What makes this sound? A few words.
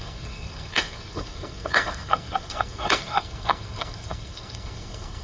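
slap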